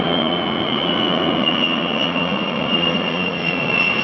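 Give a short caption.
Ilyushin Il-76LL flying testbed, four jet engines, one of them a PD-14 turbofan, flying past with a steady jet noise and a high turbine whine that falls in pitch as it moves away.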